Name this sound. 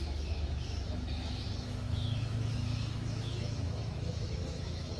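ambience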